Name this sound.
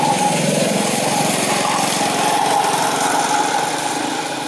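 vehicle engine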